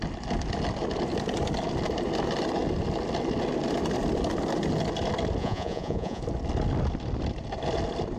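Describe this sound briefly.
A homemade electric go-kart driven by 36 V hoverboard hub motors rolling along: wind buffeting the microphone and the small tyres rumbling and rattling over rough paths, the noise rising and falling with the surface.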